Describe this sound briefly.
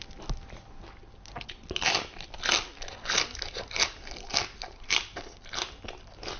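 Close-up chewing and crunching of crisp raw vegetables such as lettuce eaten with papaya salad.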